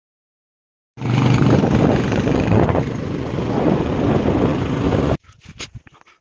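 Motorcycle engine running on the road with wind noise on the microphone, starting abruptly a little over half a second in. It cuts off suddenly about four seconds later, leaving faint scattered crunches and clicks.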